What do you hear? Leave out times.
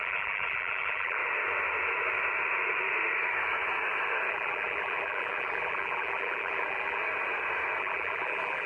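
Icom IC-718 HF transceiver's speaker giving a steady hiss of band static, cut off sharply above and below like a voice channel, with no station coming through. The radio is staying on without cutting out.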